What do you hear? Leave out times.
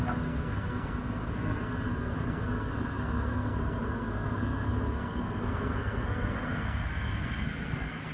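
Diesel engines of big-rig semi trucks with tall straight exhaust stacks running as the trucks roll slowly past at low speed, one after another.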